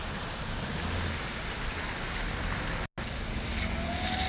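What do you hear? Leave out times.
Steady noise of slow car traffic on a rain-soaked street, mixed with rain and wind on the microphone.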